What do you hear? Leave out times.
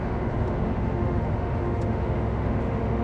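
Scania K124 coach's diesel engine running under way, heard from inside the passenger cabin together with steady road and tyre noise.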